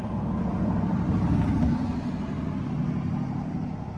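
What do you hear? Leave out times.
Street traffic: cars driving past one after another.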